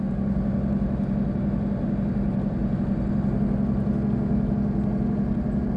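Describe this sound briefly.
Solaris Urbino 18 articulated city bus idling at a standstill, a steady low engine hum that holds even throughout.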